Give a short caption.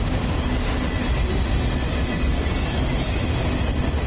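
A freight train of autorack cars rolling past close by: steady rumble of steel wheels on the rails.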